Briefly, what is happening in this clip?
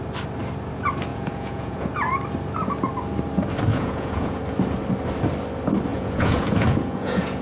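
Italian greyhound puppies playing: a few short, high whimpers that fall in pitch, among scattered bumps and taps from their paws and bodies.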